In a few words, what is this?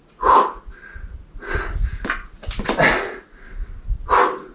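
breathing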